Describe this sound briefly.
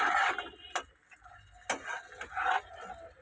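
Metal spatula scraping and knocking against a pan while stirring fried vegetables into spices, in irregular strokes with short pauses between them.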